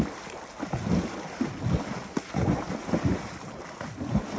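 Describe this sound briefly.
A paint horse wading through a shallow creek, its legs churning and splashing the water in a run of repeated sloshes over the rushing water.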